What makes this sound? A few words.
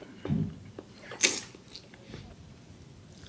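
eating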